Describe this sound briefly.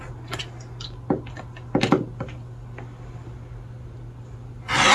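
A few light taps as a quilting ruler is set in place.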